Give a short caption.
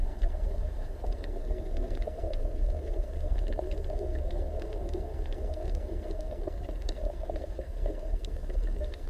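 Underwater noise heard through a submerged camera: a steady muffled watery rumble.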